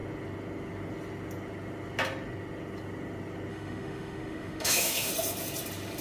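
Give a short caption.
Conti espresso machine humming steadily as its pump pulls shots.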